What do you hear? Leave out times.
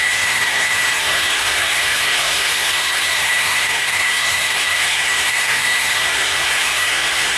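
Dyson Airwrap hair styler blowing on its full heat and full speed setting through the curling barrel while a section of hair is wound on it. It makes a steady rush of air with a thin, high whine held over it.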